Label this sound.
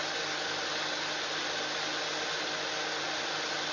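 blender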